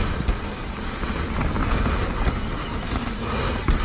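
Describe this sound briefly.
Mountain bike riding fast down a dirt trail: a steady rough rumble of tyres on dirt with the bike rattling, broken by three sharp knocks over bumps.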